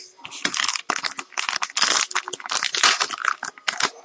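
Foil wrapper of a trading-card pack crinkling in a rapid run of irregular crackles as it is handled and torn open.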